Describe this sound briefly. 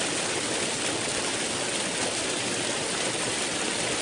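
Waterfall: a steady, even rush of falling water, unchanging throughout.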